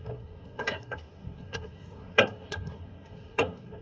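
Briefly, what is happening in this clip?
Pliers clicking and knocking against metal wire and fittings at a truck's wheel hub.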